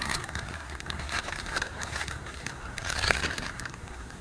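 Clear plastic bag around a new cabin air filter crinkling as the filter is handled and turned over, in short irregular rustles.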